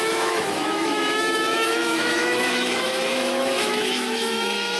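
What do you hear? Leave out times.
A pack of winged 600cc micro sprint cars racing on a dirt oval, several high-revving motorcycle-derived engines heard at once. Their pitch keeps rising and falling as the cars accelerate down the straights and lift for the turns.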